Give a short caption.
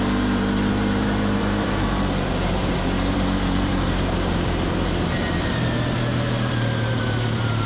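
CFMoto ATV engine running while riding, its pitch shifting up and down a few times with the throttle, over a steady rushing noise.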